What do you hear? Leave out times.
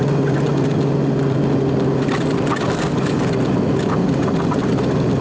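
Truck engine running at a steady drone, heard from inside the cab while driving.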